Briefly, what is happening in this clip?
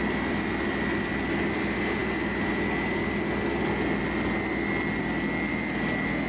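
Rice-husk-fired steam boiler plant machinery running steadily and loudly: a constant low hum with a high, steady whine over it.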